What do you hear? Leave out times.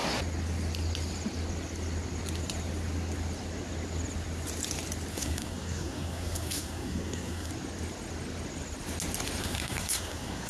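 Leafy twigs snapping and crackling as they are broken off a shrub by hand.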